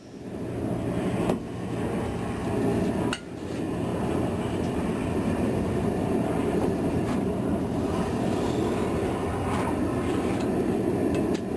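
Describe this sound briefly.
Hammer striking a handled hot-cut chisel through red-hot steel on an anvil, cutting the forged blade off its bar.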